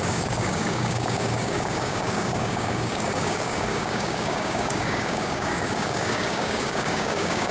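Oat-crusted chicken nuggets deep-frying in hot oil in a steel kadhai: a faint, steady sizzle and bubbling, with fine crackles.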